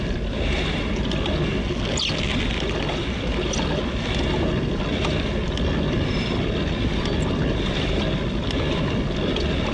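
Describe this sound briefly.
Kayak on calm sea water: steady sloshing of water against the hull and paddle, with wind noise on the microphone and a few light clicks.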